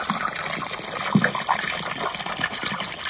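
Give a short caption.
A hose jet of water splashing steadily into a tarp-lined pool as it fills.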